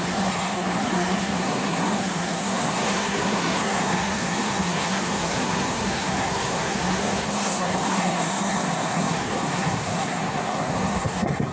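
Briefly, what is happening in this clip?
Steady, loud running noise of a fast-moving express passenger train heard from inside a sleeper coach.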